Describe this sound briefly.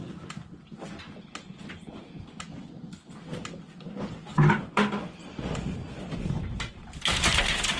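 Knocks, clicks and rustling in a wooden milking stall with a cow standing in it.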